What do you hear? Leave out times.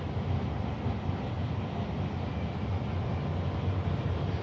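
Steam boiler burner firing with a steady low rumble.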